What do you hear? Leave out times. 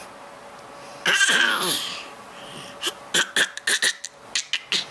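A baby's odd laugh.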